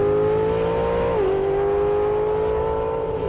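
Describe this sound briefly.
Two Ferrari 488 GTB twin-turbo V8s with Fi Exhaust valved cat-back systems, accelerating hard through the gears. Each engine's pitch climbs.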